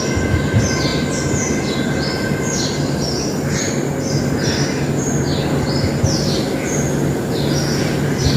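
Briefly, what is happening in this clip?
Many small birds chirping.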